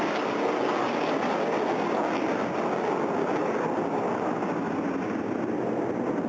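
Jet engine roar from Blue Angels F/A-18 Hornets passing overhead: a loud, steady roar that slowly drops in pitch.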